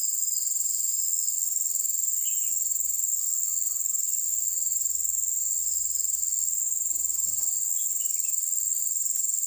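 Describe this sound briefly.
Steady high-pitched chorus of insects, shrilling without a break. A few faint short chirps come through now and then.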